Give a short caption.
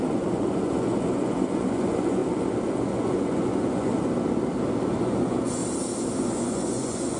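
Greater Anglia Class 90 electric locomotive and its passenger coaches running slowly along the track.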